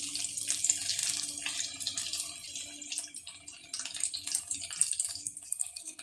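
Potato seekh kababs frying in hot oil: a steady sizzle with many fine crackles.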